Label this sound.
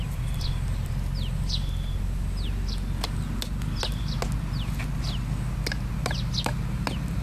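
hatchet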